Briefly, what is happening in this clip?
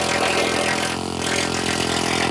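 Pneumatic needle scaler hammering rust and scale off the steel frame of a trailer tandem, a dense, rapid rattle.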